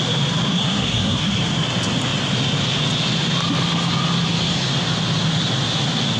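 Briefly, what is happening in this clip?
Steady high-pitched drone of insects calling, over faint outdoor ambience.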